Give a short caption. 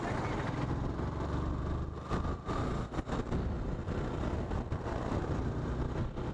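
Yamaha FZ-V3's single-cylinder engine running at cruising speed, with wind rushing over the mic, in city traffic.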